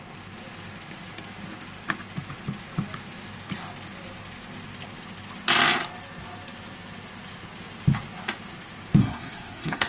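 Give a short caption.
Scattered small clicks and scrapes of a metal pry tool working under a glued-in smartphone battery, with a few short rasping scrapes where the tool drags along the battery's edge and adhesive.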